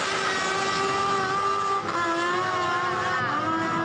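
Kawasaki Ninja H2's supercharged inline-four running hard as the bike accelerates away from the drag-strip start line. Its high engine note holds steady, with a small change in pitch about halfway through.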